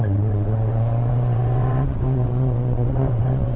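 The twin-cam inline-four of a 1987 Alfa Romeo Spider 2000, with a straight pipe in place of its rear muffler, driven hard. The revs fall away at the start, dip again with a short break about one and a half seconds in, then hold fairly steady.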